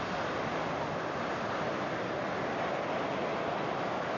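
Ocean surf rolling in and washing up the beach: a steady, even rushing.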